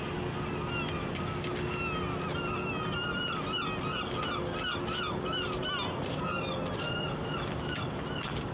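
A flock of birds calling, many short calls in quick succession, densest from about three to six seconds in, over a faint steady hum.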